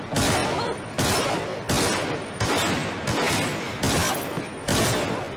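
Rushing water noise heard through an underwater camera housing, swelling suddenly and fading again about every two-thirds of a second as the diver moves.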